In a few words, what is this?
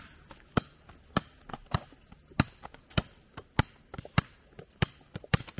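bouncing ball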